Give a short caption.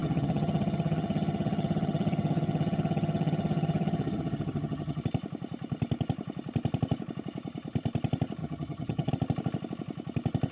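A small engine running steadily with a rapid regular beat.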